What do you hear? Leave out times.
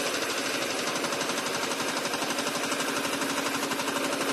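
Walk-behind power tiller's single-cylinder diesel engine running steadily under load while its rotary blades till soil.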